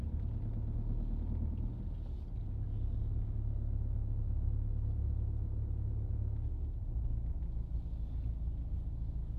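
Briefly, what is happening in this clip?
A BMW's engine running at low revs while the car reverses, heard from inside the cabin as a steady low rumble.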